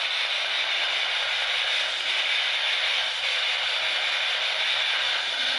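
Steady static-like hiss, even and unbroken, with no distinct knocks or voices.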